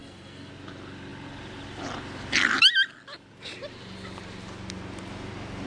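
A wire-haired dachshund puppy gives one short, high yelp about two and a half seconds in, during rough play and discipline from its mother. Under it runs a low steady hum that grows louder toward the end.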